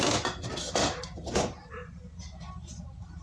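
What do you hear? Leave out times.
Kitchen knife hacking into a peeled green papaya held over a plastic bowl.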